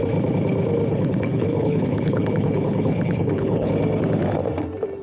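KTM Duke motorcycle engine idling at a standstill, then switched off about four and a half seconds in, its sound dying away.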